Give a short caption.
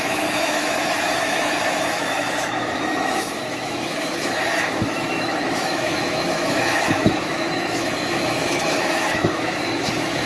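Carpet-cleaning extractor's vacuum suction running steadily through a stainless-steel upholstery tool as it is drawn in strokes over a fabric sofa, the air rush mixed with the tool rubbing on the cloth.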